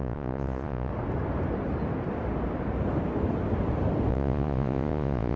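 Ocean surf washing onto a beach: a deep, steady wash of noise with no single wave standing out.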